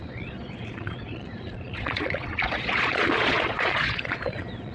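Water splashing and sloshing for about two and a half seconds, starting about one and a half seconds in, after a stretch of faint bird chirps.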